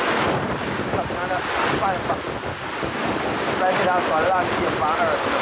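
Sea water washing and slapping below, with wind buffeting the microphone; voices break in briefly about a second in and again between about three and a half and four and a half seconds in.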